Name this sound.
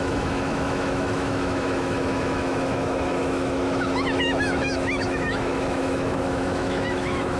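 jet ski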